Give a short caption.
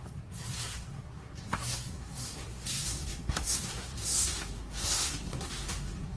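Broom bristles sweeping dry leaves across a concrete porch.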